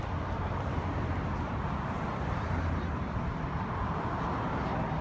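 Steady noise of a slow line of police cars and other vehicles driving past, with the voices of a roadside crowd mixed in.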